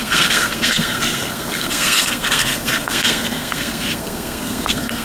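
Soft scratching and rustling, with a few sharp clicks; the loudest click comes near the end.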